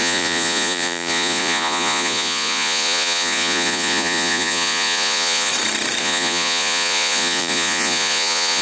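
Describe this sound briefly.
A corded 11 kg DCK electric demolition hammer breaking concrete, its chisel hammering rapidly and without pause, over the hum of its motor.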